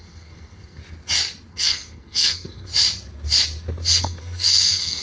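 A man's forceful snort-like exhalations through the left nostril, the right nostril held shut with his thumb: about seven sharp puffs roughly half a second apart, starting about a second in, the last one longer and trailing off. This is a yoga breathing exercise of vigorous one-nostril exhalations.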